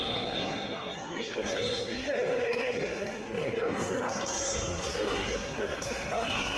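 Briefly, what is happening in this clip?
Indistinct voices mixed with repeated short knocks and clatter, echoing in a large room.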